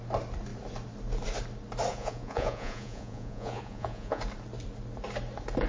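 Cardboard trading-card boxes handled and opened by hand: scattered light clicks, taps and scrapes of a box and its lid, the sharpest about two and a half seconds in, over a steady low hum.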